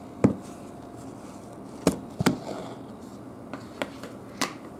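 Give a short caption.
Parchment cooking sheet crinkling and rustling as it is peeled off a cheesecake, in several spells. Earlier come a few sharp knocks.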